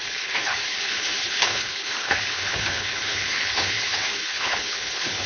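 Gizzard frying in a thick pepper sauce in a frying pan, sizzling steadily, while a wooden spoon stirs and scrapes through it with short strokes every second or so.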